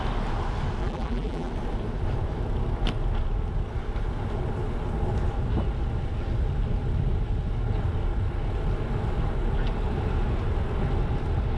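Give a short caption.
Steady low rumble of wind and tyre noise on a bicycle-mounted GoPro while riding on a paved road.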